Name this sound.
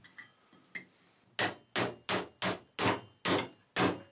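hammer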